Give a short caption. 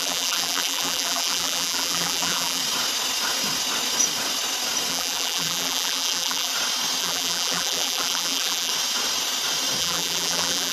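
Steady hissing run of a CNC vertical machining centre, its spindle turning a spot drill that is drilling a pattern of holes in a steel plate.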